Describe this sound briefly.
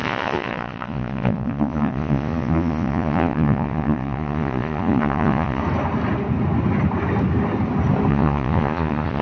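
Tata Hitachi hydraulic excavator's diesel engine running steadily under load while broken quarry rock crashes and rumbles out of its bucket into a steel dump-truck body, with irregular cracks and thuds of stones hitting the bed.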